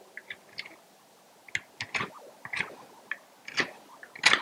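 Carving knife shaving a cedar bill piece glued onto a wooden duck decoy: a faint string of short, irregular cutting strokes, the strongest near the end.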